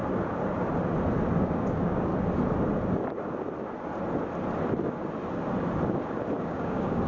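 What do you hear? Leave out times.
The ferry Tsukushi's engines and propeller wash running steadily as the ship pulls away from the quay, with wind on the microphone.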